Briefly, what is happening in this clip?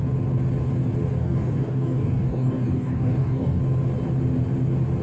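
Cabin drone of an ATR 72-500's turboprop engines and propellers while taxiing: a steady low hum with one strong tone and its overtones, unchanging throughout.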